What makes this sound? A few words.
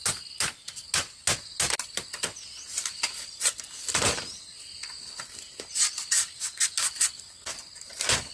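tool strikes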